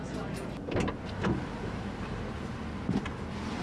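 A person getting into a car through its open driver's door: a few short knocks and rustles from the door and seat over a low steady hum.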